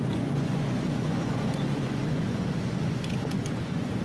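Steady low hum under an even hiss, with a few faint short clicks around the middle and later on.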